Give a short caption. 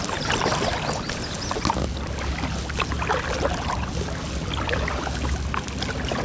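Double-bladed kayak paddle dipping into and pulling through river water, with small, irregular splashes.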